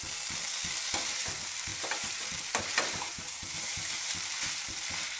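Vegetable hakka noodles sizzling in a kadai while a spatula tosses and scrapes through them: a steady frying hiss with quick, uneven stirring strokes and a couple of sharper knocks about halfway through.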